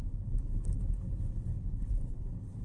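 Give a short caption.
Car cabin road noise: the steady low rumble of tyres and engine while driving.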